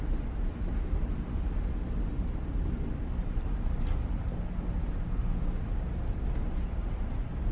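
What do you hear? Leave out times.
Steady low rumble of a ferry's engines and hull vibration, heard from inside the ship's passenger accommodation, with a few faint clicks now and then.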